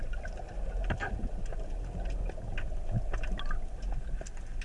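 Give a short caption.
Underwater sound picked up through a dive camera's housing: a steady low rumble of moving water with scattered small clicks.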